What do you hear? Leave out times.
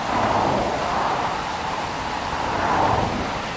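Water pouring over a small river weir and churning white at its foot: a steady rushing noise that swells louder now and then.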